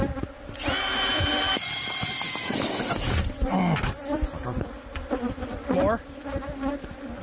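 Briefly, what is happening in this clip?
Many Africanized honeybees (killer bees) buzzing loudly close to the microphone, with bees sweeping in and out: a defensive colony disturbed by holes drilled into its cavity. A cordless drill runs in short spells among the buzzing.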